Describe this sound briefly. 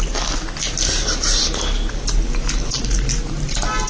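Close-up mouth sounds of eating chicken off the bone: wet sucking, lip smacks and small chewing clicks, irregular throughout, over a low steady hum.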